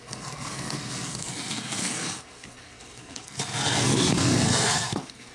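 Scissors slicing along packing tape on a cardboard shipping box: two long scraping rasps, the second louder and ending in a sharp click.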